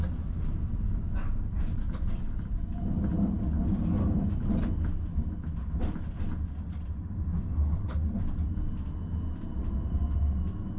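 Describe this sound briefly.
Amsterdam tram running on its rails.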